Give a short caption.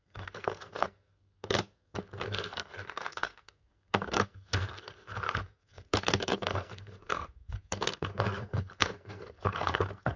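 Lego minifigure blind bags being torn open and crumpled by hand, in repeated rustling bursts, with small plastic parts clicking as they are handled.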